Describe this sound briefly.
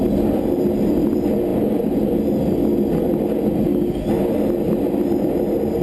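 Wellington suburban electric multiple unit running at speed, heard from the cab.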